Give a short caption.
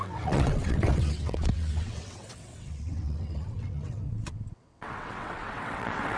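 Soundtrack of several short car clips cut one after another: car engine and road noise with voices.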